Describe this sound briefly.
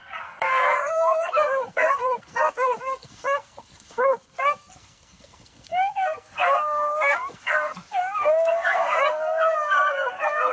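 A pack of beagles baying on a rabbit's trail, several voices overlapping.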